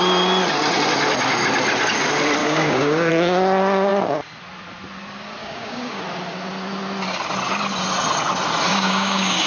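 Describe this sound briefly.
R5 rally cars, a Citroën C3 R5 among them, racing past on a gravel stage: turbocharged four-cylinder engines revving hard, with pitch rising and falling through gear changes and lifts, over a hiss of gravel and tyre noise.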